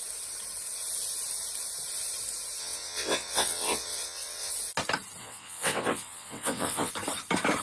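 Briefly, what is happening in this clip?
Sliced onions and green chillies sizzling in oil in a non-stick pan, with a steady high hiss. A wooden spatula scrapes and taps the pan now and then.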